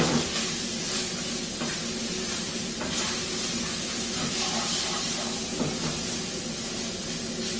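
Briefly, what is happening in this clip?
A cat lapping water from a metal bowl: a long run of quick small wet clicks over a steady hiss.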